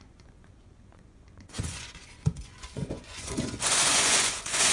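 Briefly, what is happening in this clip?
Plastic food pouches and a plastic bag crinkling and rustling as they are handled, in several stretches.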